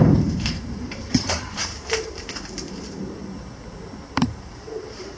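A battery LED work light being handled and set in place up under a car's raised bonnet: one sharp clunk about a third of half a second in, then a run of small clicks and taps, and one more tap near the end.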